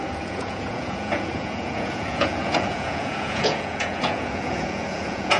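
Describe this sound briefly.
Wheeled excavator's engine and hydraulics running steadily while digging and loading soil, with scattered sharp knocks from the bucket and boom.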